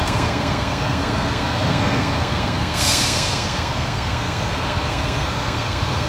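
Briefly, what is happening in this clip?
Steady low engine and road rumble of a moving vehicle, heard from inside its cab.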